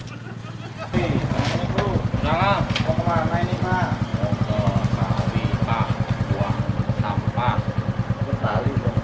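Motorcycle engine idling steadily, cutting in abruptly about a second in.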